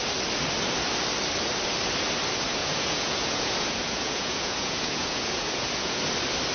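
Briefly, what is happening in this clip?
Artificial downpour of the Rain Room installation, water falling in dense streams from a ceiling grid onto the floor: a steady, even hiss of heavy rain.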